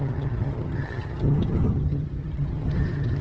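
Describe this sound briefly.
Wind buffeting the microphone of a bicycle-mounted action camera while riding, a loud steady low rumble mixed with tyre noise on asphalt.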